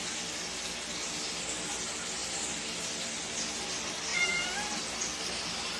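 A domestic cat meowing once, a short call of under a second about four and a half seconds in, over a steady background hiss.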